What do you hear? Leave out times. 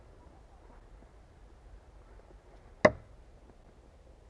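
A heavy throwing knife, the Cold Steel Perfect Balance Thrower, striking a wooden target.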